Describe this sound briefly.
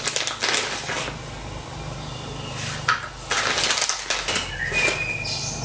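Clear plastic packaging bags crinkling and rustling as they are handled, in several bursts of crackling with quieter gaps between.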